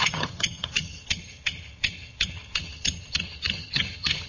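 Steady tapping as a Torque Lock steel staple is driven into epoxy-filled holes in a concrete pool wall: sharp, evenly paced strikes, about three a second. The epoxy in the holes is keeping the staple from sliding in freely.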